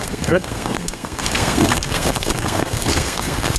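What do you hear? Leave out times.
Steady rustling and scuffing close to the microphone, with many short clicks, as of someone walking through long grass along the bank.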